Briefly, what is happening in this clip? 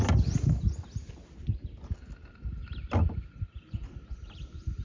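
Outdoor ambience: birds chirping over a low wind rumble, with a few sharp knocks.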